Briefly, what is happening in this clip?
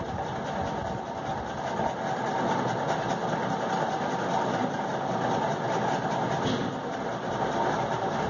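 A steady mechanical drone, like a motor running, holding an even level throughout.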